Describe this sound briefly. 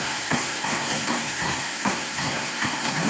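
Saddle-tank steam locomotive standing and venting steam, a loud steady hiss.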